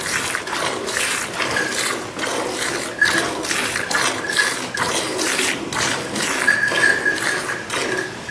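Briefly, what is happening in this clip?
Cow being milked by hand into a steel pail partly full of milk.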